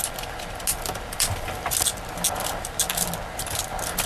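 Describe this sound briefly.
Insulated electrical wires being handled and bundled inside a plastic junction box: scattered light clicks and rustles of wire and plastic.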